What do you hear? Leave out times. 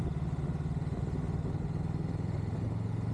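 Motorcycle engine running while the bike is ridden through town, its low note rising and dropping as the rider opens and closes the throttle, over steady road and wind noise.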